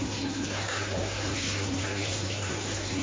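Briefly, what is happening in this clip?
Water running and splashing over a dog's coat and onto a tiled bathroom floor during a bath: a steady hiss of water with irregular splashes. A steady low hum runs underneath.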